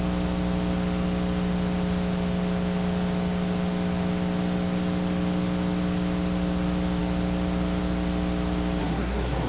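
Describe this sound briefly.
Steady electrical mains hum with a stack of even overtones over a constant hiss; no game or crowd sound comes through.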